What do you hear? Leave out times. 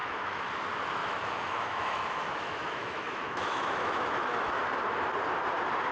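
Airbus A321's IAE V2500 jet engines at takeoff thrust: a steady rushing jet noise that swells slowly as the airliner climbs out.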